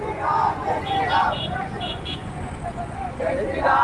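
Men's voices calling out over the steady running of many motorcycle engines and street traffic. Several short high beeps sound near the middle.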